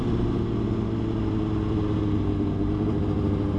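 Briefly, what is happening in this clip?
Motorcycle engine running under way.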